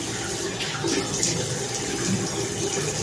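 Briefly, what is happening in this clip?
Hot water running steadily from a bathroom tap into the sink, with a few brief splashes as water is scooped onto a face.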